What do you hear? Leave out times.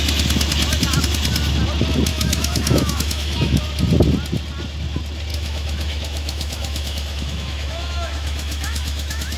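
Passenger train coaches rolling past on the track, their wheels clattering over the rail joints.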